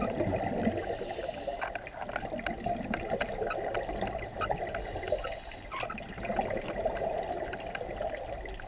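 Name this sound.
scuba regulator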